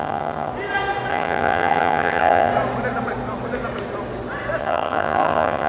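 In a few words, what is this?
crowd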